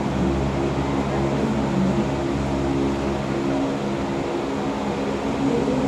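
Steady background hum of a small room, with faint, indistinct voices under it.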